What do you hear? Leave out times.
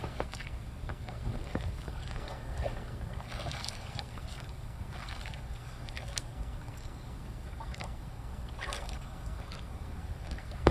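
Gentle water lapping and small splashes close to the microphone.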